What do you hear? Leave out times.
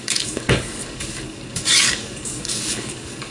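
Small handling noises from a plastic squeeze bottle of Ranger Glossy Accents and its metal nozzle pin being worked by hand: several light clicks and taps.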